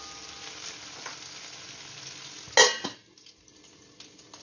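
Taro stolons and green chillies sizzling in oil in a metal kadai, then a metal lid set down on the pan with a sharp clang near three seconds in; once covered, the sizzle goes much quieter and muffled.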